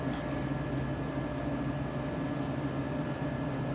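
A steady background hum with a few constant tones, and a faint click soon after the start.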